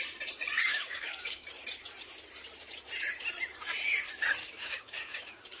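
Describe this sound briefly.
Little black cormorant chicks crying to beg for food in the nest: a run of short, high-pitched calls.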